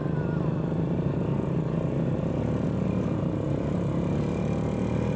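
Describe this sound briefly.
Small motorcycle engine running at low speed as the bike is paddled through deep mud, over a steady engine hum.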